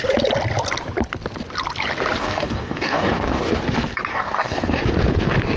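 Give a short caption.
Footsteps through dry grass and snow and the rustle and clink of handling a metal pot, with water sloshing as the pot is dipped and filled in a shallow stream. Wind buffets the microphone now and then.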